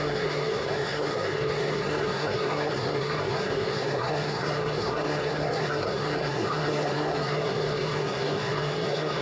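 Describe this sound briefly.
Aquarium pump or filter humming steadily, with water trickling and bubbling over it.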